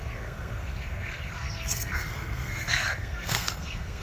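Crows cawing a few times, the clearest caw about three seconds in, over a steady low rumble.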